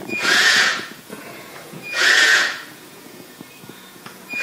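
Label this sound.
robot motor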